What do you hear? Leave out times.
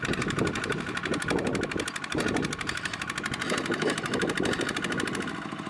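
Two-wheel walking tractor's single-cylinder diesel engine running steadily under load, with a rapid, even knock, as it drags a loaded rice trailer through deep mud.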